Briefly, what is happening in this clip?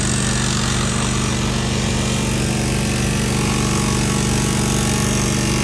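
A steady engine hum with a constant hiss of street noise over it.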